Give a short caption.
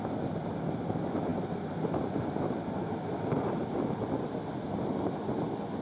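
Steady low rumble of a general cargo ship passing close by, mixed with wind on the microphone.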